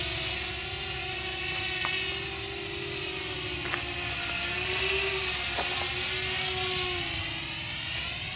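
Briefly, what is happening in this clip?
DYS X230 racing quadcopter's electric motors and propellers whining in flight, the pitch wavering up and down with the throttle.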